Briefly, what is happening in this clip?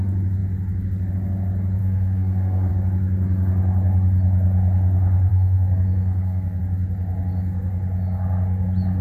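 A steady low mechanical hum.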